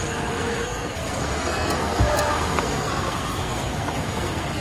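Steady street traffic noise: a low rumble of passing vehicles, with one short thump about two seconds in.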